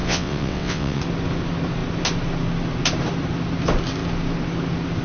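About six sharp clicks and knocks from handling the RV refrigerator's doors and cabinet panels, over a steady low mechanical hum.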